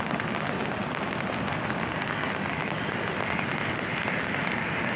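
Steady rain falling, a constant hiss with many individual drops striking sharply close to the microphone.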